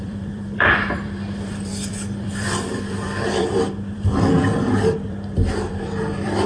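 One sharp knock about half a second in, then a wooden spoon stirring and scraping through a thin barley-flour and milk mixture in a shallow pan, in uneven strokes.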